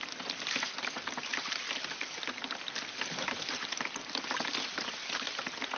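Water splashing and lapping, a steady patter of many small irregular splashes with no pitched sound in it.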